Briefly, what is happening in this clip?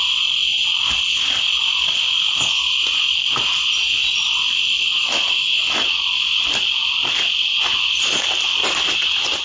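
Insects chirring in one steady, high, even drone.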